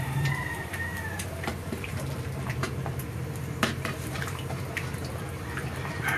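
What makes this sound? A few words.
rooster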